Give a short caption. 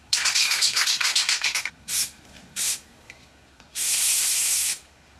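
A small metal part of an old coal iron rubbed flat on wet abrasive paper: about ten separate scraping strokes with short pauses between them.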